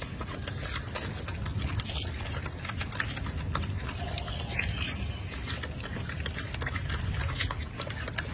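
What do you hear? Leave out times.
Golden snub-nosed monkeys eating greens and fruit: a stream of small crunching and smacking clicks over a steady low rumble.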